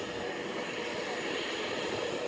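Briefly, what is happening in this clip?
Aircraft engines running steadily: a continuous hum and rush.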